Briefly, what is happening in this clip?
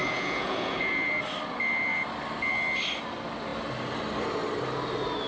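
Reversing alarm from a radio-controlled dump truck's sound module.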